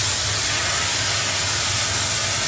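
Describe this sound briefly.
Doff superheated steam cleaner's lance jetting steam and near-boiling water onto stone patio slabs: a loud, steady hiss with a low, steady hum underneath.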